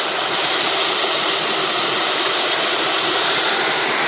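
Steady, even background noise with no distinct events.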